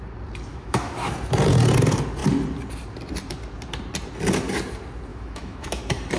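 Snap-off utility knife cutting the packing tape along the seam of a cardboard box, with scraping, taps and rustling of the cardboard. The loudest scrape comes about one and a half seconds in, followed by a sharp click.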